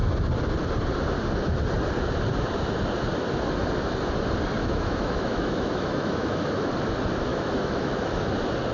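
Steady rushing of a river's current, an even noise without breaks, with a low rumble in the first second.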